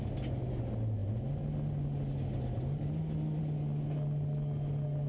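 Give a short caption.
Race car engine heard from inside the cockpit at racing speed.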